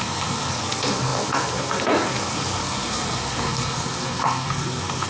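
A wooden spoon stirring thick hareesa in a large aluminium pot, knocking against the pot a few times, loudest about two seconds in, over the steady hiss of kebabs frying in a pan alongside.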